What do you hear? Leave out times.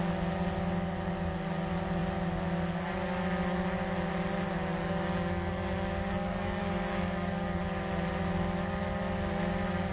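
Blade 350 QX quadcopter's four brushless motors and propellers humming steadily, heard close up from the GoPro mounted on its frame.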